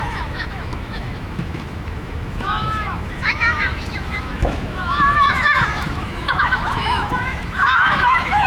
In the park people do all kinds of ball games, Children's game sound, Tennis sounds, Students are playing basketball, Traffic Sound, Zoom H6 M/S, +Rode Nt4